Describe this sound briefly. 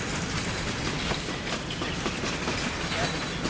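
Empty covered hopper cars of a freight train rolling past: a steady rumble of steel wheels with continual clickety-clack over the rail joints.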